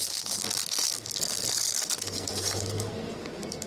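Foil trading-card pack crinkling and crackling as it is torn open by hand. The crackle runs for about three seconds and then dies down.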